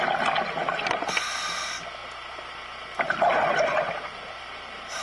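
Scuba diver breathing through a regulator underwater. Bubbles of an exhaled breath come twice, at the start and about three seconds in, and each is followed by the steady hiss of an inhaled breath.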